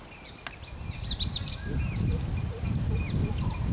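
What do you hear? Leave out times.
Birds calling over and over with quick, short downward chirps, over a faint steady high insect buzz.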